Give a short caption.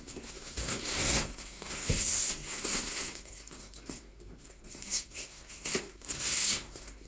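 Plastic protective wrap being peeled off and crumpled.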